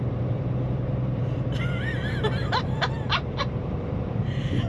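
Steady drone of a semi truck's engine and road noise inside the cab, with a woman laughing in short bursts about one and a half seconds in.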